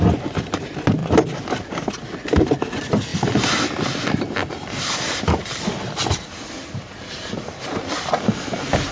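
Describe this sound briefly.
The hard plastic fuse box housing and its cover being handled and fitted back into place: irregular knocks, clicks and scraping of plastic on plastic.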